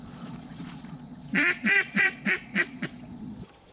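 A run of six quick duck quacks about a second in, fading away after the second, like a hen mallard's descending call. A faint steady low hum sits underneath.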